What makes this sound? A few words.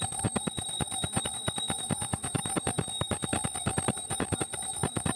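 hand bell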